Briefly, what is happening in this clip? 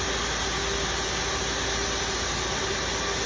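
Rolls-Royce Trent 772B-60 turbofan on an Airbus A330-300 running during a ground engine run-up test: a loud, steady roar with a steady whine.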